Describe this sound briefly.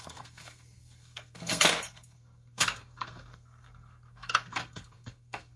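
Lexmark Pro915 inkjet printer being taken apart by hand.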